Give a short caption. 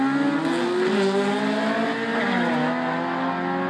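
Nissan Sunny van's engine at full throttle on a quarter-mile drag run, the revs climbing as it pulls away.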